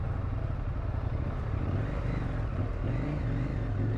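KTM motorcycle engine running under way on a rough track, its note shifting slightly about halfway through.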